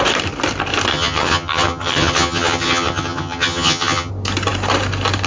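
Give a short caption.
Hands handling packaging: irregular rustling, crinkling and small clicks, over a low steady hum.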